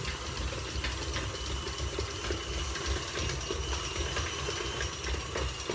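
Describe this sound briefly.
KitchenAid Artisan stand mixer running, its dough hook kneading a soft, sticky dough in the steel bowl: a steady motor hum with a steady high whine and scattered light knocks.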